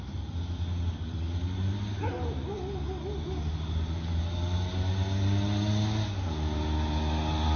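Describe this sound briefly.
Suzuki Max 100 two-stroke motorcycle being ridden past.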